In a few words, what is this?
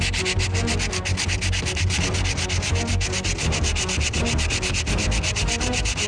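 sanding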